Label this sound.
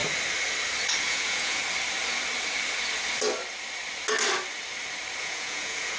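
steamer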